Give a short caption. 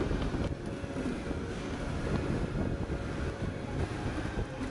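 Electric go-kart running at speed, heard on board: a loud, steady rumble of tyres and chassis on the track with a faint electric-motor whine that rises and falls with speed.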